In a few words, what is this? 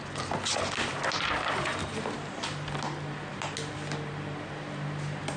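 paper rustling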